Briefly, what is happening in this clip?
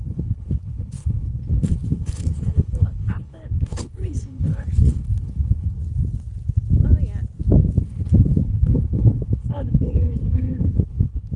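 A steel spade being pushed into grassy turf by a boot, with several sharp crunching cuts through roots and soil, over a steady low rumble of wind on the microphone.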